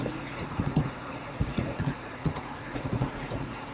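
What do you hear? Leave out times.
Computer keyboard being typed on.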